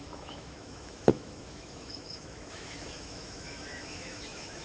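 Steady high insect drone with a few faint bird chirps, and one sharp knock about a second in.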